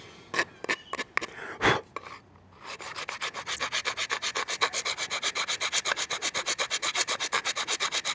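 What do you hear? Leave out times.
Hand file rasping back and forth across the wooden tang of an AK buttstock in runs of rapid, even strokes with short pauses. It is taking off a little wood at a time to fit the stock to a new receiver. A couple of sharp knocks stand out between runs.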